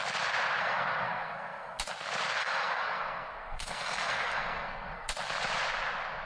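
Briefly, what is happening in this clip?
A PSA AR-10 semi-automatic rifle in .308.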